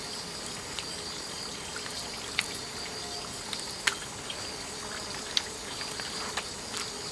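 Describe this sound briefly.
Steady high chirring of forest insects, with a lower continuous hum underneath.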